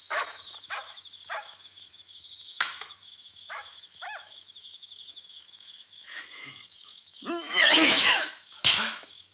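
Steady high-pitched chirping of crickets, with a few short soft knocks scattered through the first half. A loud voice calls out about seven seconds in, with a shorter sound just after.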